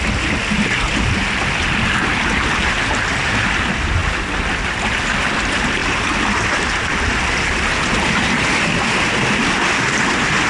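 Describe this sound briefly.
Sea water washing and splashing among the rocks of a breakwater.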